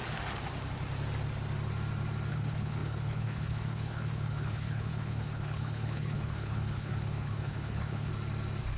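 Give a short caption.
Car pulling in to park.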